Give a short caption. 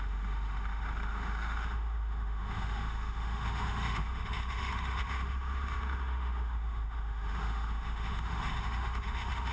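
Racing kart engine running at speed on track, heard from an onboard camera mounted behind the driver, with a steady low rumble throughout.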